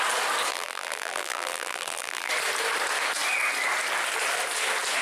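Audience applauding steadily, with a couple of short high cheers about halfway through.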